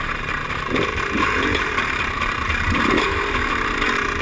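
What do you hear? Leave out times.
Two-stroke dirt bike engine running on a trail ride, heard through a camera mounted on the bike, with wind noise.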